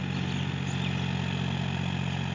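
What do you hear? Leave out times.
Powertrac Euro 45 tractor's diesel engine running steadily under load while it drives a rotavator through a flooded paddy field.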